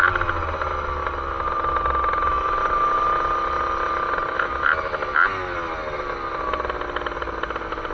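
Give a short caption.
Honda Hobbit two-stroke moped engine with a Stage 6 racing R/T MK1 cylinder kit, running under way, its pitch falling and rising several times as the throttle is eased and opened again.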